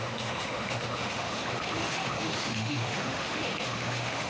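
Chicken curry sauce simmering in a pan: a steady bubbling, dotted with many small pops.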